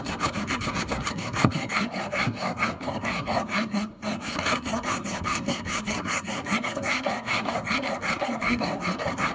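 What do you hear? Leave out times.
Hand file rasping across the steel of an axe head clamped in a vise, in fast back-and-forth sharpening strokes.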